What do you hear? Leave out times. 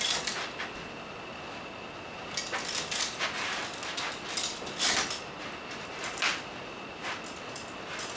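Steel chains of heavy vintage prisoner shackles, handcuffs linked by a long chain to leg irons, clinking and jingling as the wearer moves and walks.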